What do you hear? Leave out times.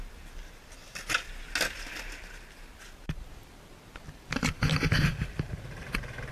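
Skateboard tricks: several sharp cracks and slaps of a skateboard hitting and clattering on pavement, separated by stretches of wheels rolling.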